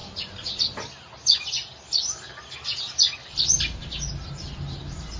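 Small birds chirping: many short, high chirps and quick downward-sweeping calls, over a low background rumble that comes in partway through.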